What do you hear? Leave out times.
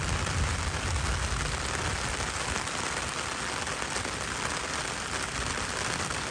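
Heavy rain pouring down on leafy plants and wet ground: a dense, even hiss that eases slowly.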